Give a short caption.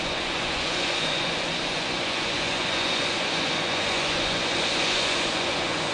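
Boeing 777-300 airliner's jet engines running steadily as it lands and rolls out, a dense rushing noise with a high steady whine.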